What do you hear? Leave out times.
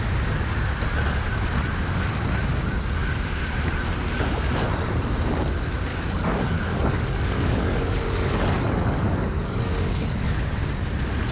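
Motor scooter riding along a multi-lane road: a steady rush of engine, tyre and wind noise, with other traffic on the road.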